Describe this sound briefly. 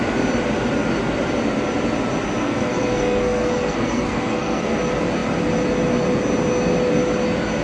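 A steady mechanical roar with a faint hum and a slowly wavering whine, holding the same level throughout.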